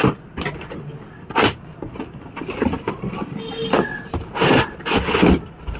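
Cardboard laptop box being handled and opened: cardboard sliding and scraping, with several sharp knocks, the loudest just after the start and about five and a half seconds in.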